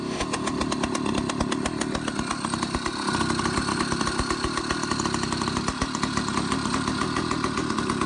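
80cc single-cylinder two-stroke bicycle engine kit running, its exhaust giving a fast, even beat of pops that grows a little louder part way through.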